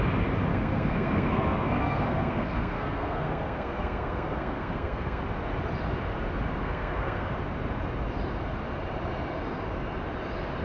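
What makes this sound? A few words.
jet airliner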